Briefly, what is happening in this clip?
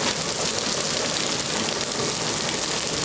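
Heavy downpour falling on a lawn, garden soil and a concrete step: a dense, steady hiss of rain.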